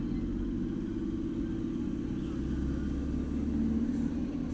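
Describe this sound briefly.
Electric suburban passenger train passing close by.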